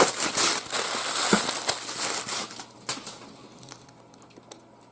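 Crinkling and rustling handling noise with many small clicks, loudest for about three seconds, then dying away to faint scattered clicks.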